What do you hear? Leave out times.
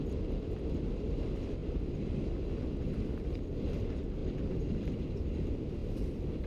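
Wind rushing over a helmet camera's microphone, with tyre rumble from a mountain bike riding fast down a gravel forest singletrack.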